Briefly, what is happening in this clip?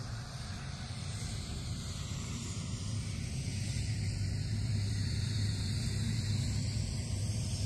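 Piston aircraft engines.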